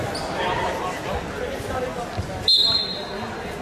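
A referee's whistle blows once, a short shrill blast about two and a half seconds in, starting the wrestling bout. Around it are background voices echoing in a large gym and a few dull thumps.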